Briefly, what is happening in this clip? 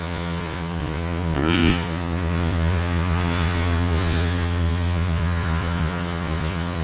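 Swarm of honey bees buzzing in a steady hum around the smoked comb.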